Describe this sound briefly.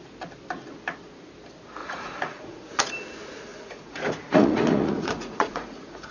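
Soldering iron working on a motherboard's solder joints while a capacitor is desoldered: light, irregular clicks and taps of the tip and the board.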